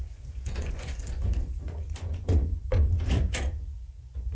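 A string of knocks and thuds at uneven intervals, the heaviest about two and a half to three and a half seconds in, over a low rumble, growing fainter near the end.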